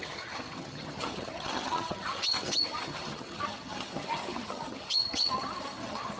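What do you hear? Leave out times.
A small songbird calling in a quiet forest.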